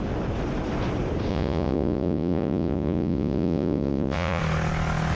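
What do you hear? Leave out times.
Loud wind buffeting and rumble from riding on a motorcycle, running under a man's talk.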